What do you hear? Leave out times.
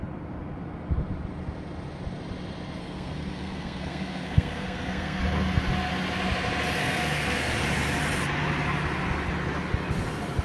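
Jet airliner engines running as the aircraft moves along the runway, a steady rushing sound over a low rumble.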